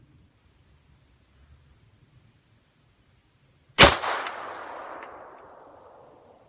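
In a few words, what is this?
pistol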